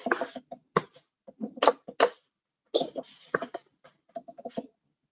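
Computer keyboard typing and clicking picked up by the presenter's microphone: irregular clusters of keystrokes broken by short pauses.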